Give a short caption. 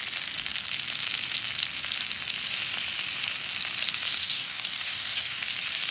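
Chicken thigh pieces sizzling in a hot cast-iron skillet.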